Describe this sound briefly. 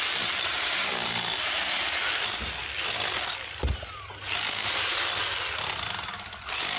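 INGCO electric rotary hammer working as a jackhammer, driving a chisel bit into gravelly ground.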